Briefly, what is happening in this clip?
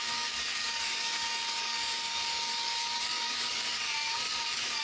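Small Harbor Freight air buffer with a foam pad running, buffing compound along the edge of a painted body panel.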